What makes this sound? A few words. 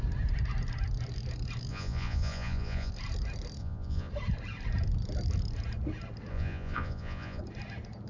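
wind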